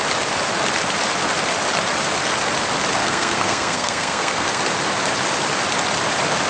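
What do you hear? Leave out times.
Heavy rain falling steadily, an even hiss of rain on surfaces with no change or break.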